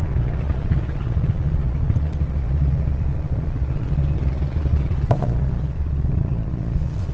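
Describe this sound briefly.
Wind buffeting the camera microphone: a steady low rumble.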